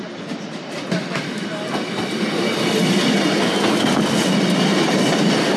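Class 156 diesel multiple unit passing at close range, its wheels clattering over the rail joints and the crossing. It grows steadily louder as the train draws level.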